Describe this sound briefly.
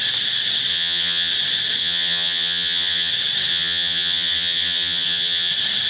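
A loud, steady chorus of insects: a continuous high-pitched drone that holds unchanged throughout.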